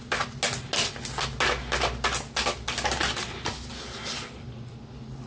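Tarot deck being shuffled by hand: a quick, irregular run of card flicks and clicks that dies away about four seconds in.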